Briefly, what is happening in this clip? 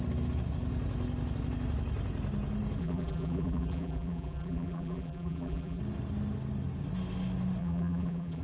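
Harley-Davidson Iron 883's air-cooled V-twin engine running steadily, its pitch shifting a couple of times.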